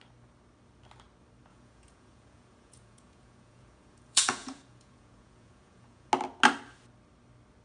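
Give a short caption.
Cooked crab leg shells cracked and snapped apart by hand.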